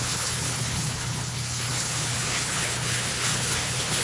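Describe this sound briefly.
Softwash spray wand hissing as it sprays a soap and detergent solution at low pressure onto painted lap siding, with a steady low hum underneath.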